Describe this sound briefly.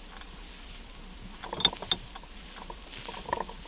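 Water sloshing and bubbling against a boat hull, heard through an underwater microphone as a steady hiss with short splashy gurgles.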